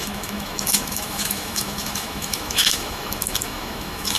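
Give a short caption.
Crisp fried breading of a popcorn chicken piece crackling and crunching as it is torn apart by hand, with a few sharper crunches.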